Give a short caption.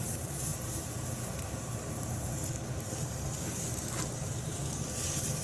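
Egg sizzling steadily in an oiled rectangular tamagoyaki pan over a gas flame, with a steady low rushing noise underneath.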